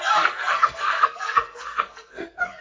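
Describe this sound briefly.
Several people laughing.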